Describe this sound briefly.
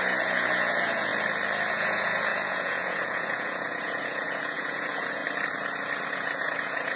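A boat's engine running and slowing down.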